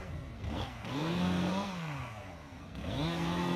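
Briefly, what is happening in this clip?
Stihl chainsaw cutting up an oak limb.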